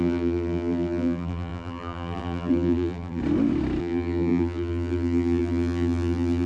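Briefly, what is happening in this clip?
Dirt bike engine running along a trail under constantly changing throttle, its pitch rising and falling as the rider opens and closes the gas.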